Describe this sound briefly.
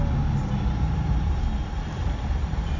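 Scania K124 coach's 12-litre straight-six diesel and road rumble heard from inside the passenger cabin, with a thin steady whine above the low drone. The engine note eases off and the rumble slowly fades.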